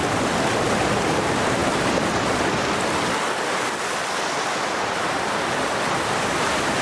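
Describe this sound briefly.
Whitewater of a river in flood rushing over rocks and down a waterfall.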